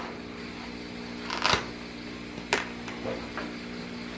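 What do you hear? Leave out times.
Plastic motorbike body panels being handled on a concrete floor: about five sharp hollow knocks and clacks with some scraping.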